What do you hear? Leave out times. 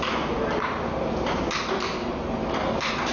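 Table tennis rally.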